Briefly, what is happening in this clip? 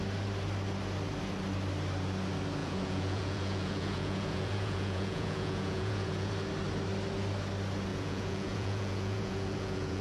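Steady, unbroken mechanical drone: a low hum with a higher steady tone above it.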